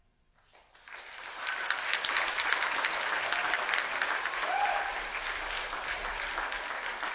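Theatre audience applauding as a dance performance ends. The clapping starts about half a second in, quickly swells, and stays full, with one short call from the audience about four and a half seconds in.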